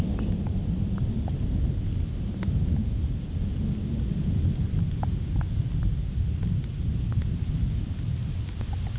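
A steady low rumble of thunder under light rain, with scattered drips and drops ticking throughout.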